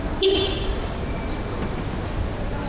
Uttara, Dhaka, Bangladesh - Afternoon ambience, a neighbourhood in Uttara, Dhaka
Uttara is a upper middleclass/ middleclass neighbourhood built near Dhaka internation airport, outside the main city area. This a summer afternoon recording, I was standing with the mic on a small street, off-main road.